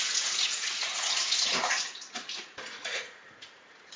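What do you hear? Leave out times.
Kitchen tap running as tomatoes are rinsed in a strainer under it.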